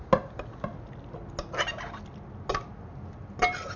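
Aluminium saucepan clinking and scraping against a glass baking dish as cooked pineapple is tipped out of it: a few sharp knocks early, then short scrapes, the loudest with a brief metallic ring near the end.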